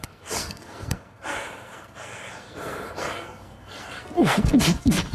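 Heavy breathing and a few loud exhales from a winded athlete, followed near the end by a person's voice calling out loudly in short bursts.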